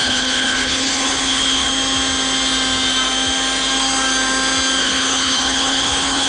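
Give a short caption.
Sehentools CV108 60 W 12 V handheld car vacuum switched on, its motor whine rising quickly to a steady pitch and running evenly as the bare nozzle sucks up loose dirt and grit.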